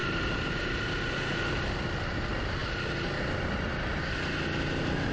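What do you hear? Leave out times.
Honda CRF300L Rally's single-cylinder engine running steadily while riding at an even pace, under a constant low rumble of wind and road noise.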